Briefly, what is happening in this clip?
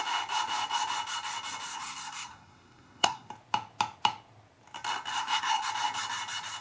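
A valve being hand-lapped into its seat in a 2001 Dodge Neon cylinder head.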